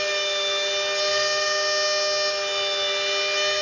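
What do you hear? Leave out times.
Brushless CNC spindle (Turnigy P2627L 4200kv outrunner motor on a helicopter speed controller) running at high speed while its bit engraves traces into a copper-clad circuit board. It makes a steady, high-pitched whine of several held tones, and the higher tones waver slightly.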